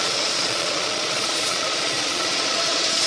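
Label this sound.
milling machine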